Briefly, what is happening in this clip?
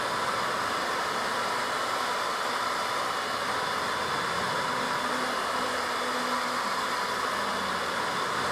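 Two handheld electric car polishers with foam pads running on a car's painted hood, polishing the paint: a constant motor whine with a steady high tone.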